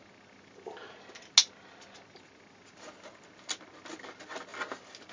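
Hands working open a cardboard box: one sharp snap a little under one and a half seconds in, then scattered small clicks and rustling of cardboard.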